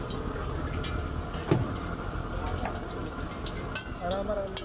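Potatoes deep-frying in hot oil: a steady bubbling sizzle, with a few sharp clicks.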